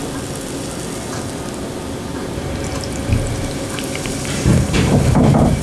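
Frothed matcha tea pouring in a thin stream from a glass milk-frother jug into a glass of chocolate milk. It is faint at first, then splashes louder for about a second near the end.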